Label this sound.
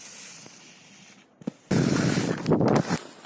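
skis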